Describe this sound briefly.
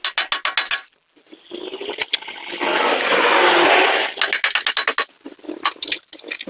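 Rubber mallet tapping the rear axle shaft of a Janus Halcyon 250 motorcycle through the swingarm and wheel hub, in four quick runs of light taps.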